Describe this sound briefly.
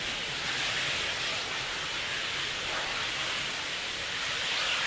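Atlas V rocket's RD-180 first-stage engine firing through lift-off and climb, a loud, dense rushing noise.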